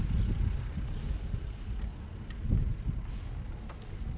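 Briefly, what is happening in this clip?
Wind buffeting the microphone in a steady low rumble.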